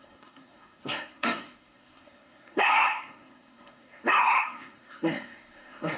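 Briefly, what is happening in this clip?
A dog barking in short, sharp barks, about eight of them.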